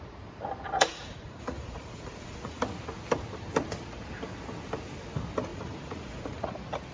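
Restored antique wooden lifting jack being worked: its iron ratchet gives one loud ringing metal clack about half a second in, then a string of lighter clicks, roughly one or two a second, as the toothed rack is raised.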